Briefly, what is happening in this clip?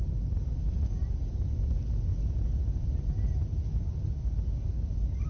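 Airliner cabin noise: a loud, steady low rumble of engines and rushing air heard from inside the cabin during the landing.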